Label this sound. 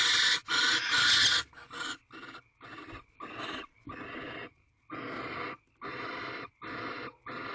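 barn owl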